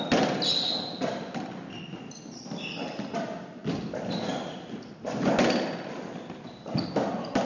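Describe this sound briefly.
Racquetball rally in an enclosed court: the ball repeatedly struck by racquets and smacking off the walls at an irregular pace, each hit echoing, with short high squeaks from the players' shoes between hits.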